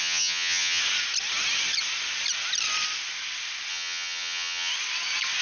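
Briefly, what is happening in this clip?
Street ambience sped up twelvefold, so traffic and city noise become a steady high hiss. Short high chirps and quick squeaky glides are scattered through it.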